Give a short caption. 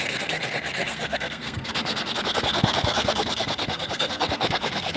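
Brush-pen tips scratching on paper in rapid back-and-forth colouring strokes, a dense run of quick rasps.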